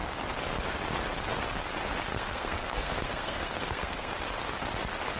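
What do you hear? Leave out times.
Steady rain falling, a dense patter of drops hitting a surface.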